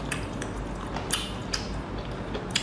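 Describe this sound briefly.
Shellfish shells cracking and snapping as they are pulled apart by hand and bitten, with eating noises close to the microphone, in a run of sharp, irregular clicks over a low steady hum.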